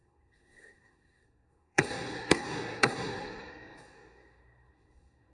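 Three loud, sharp knocks about half a second apart, each ringing out with a long echo that dies away over a couple of seconds.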